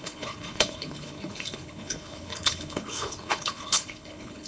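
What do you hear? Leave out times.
Close-up eating sounds from several people eating with their hands: irregular wet mouth smacks and chewing clicks, with occasional light taps on plates.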